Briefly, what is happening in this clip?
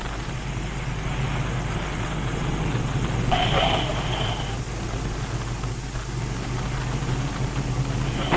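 Aircraft engine noise on an old film soundtrack, over a steady low hum.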